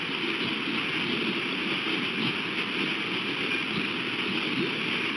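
Steady rushing outdoor background noise, with a faint, steady high-pitched hiss above it.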